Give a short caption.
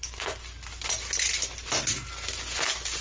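Plastic bubble wrap crinkling and crackling as it is slit with a utility knife and pulled open by hand, in a string of irregular sharp clicks.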